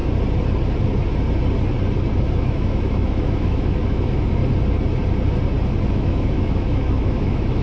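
Steady low rumble with a faint hiss, unchanging throughout, with no distinct events.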